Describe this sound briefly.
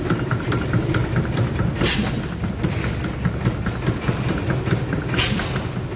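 Vertical single-cylinder stationary gas engine running, its flywheels turning.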